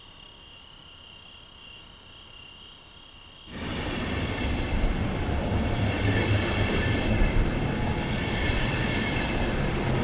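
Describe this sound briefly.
Steady insect chirring over a faint hiss.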